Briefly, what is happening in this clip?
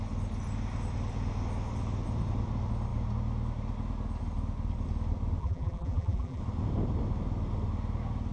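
Motorcycle engine running steadily at low riding speed, heard from the saddle as a deep, even engine note.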